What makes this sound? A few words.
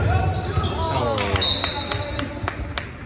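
basketball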